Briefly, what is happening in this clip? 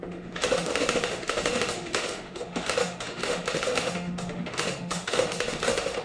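Typing on a computer keyboard.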